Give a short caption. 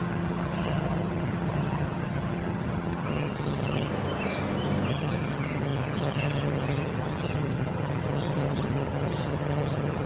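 Birds chirping and singing all around.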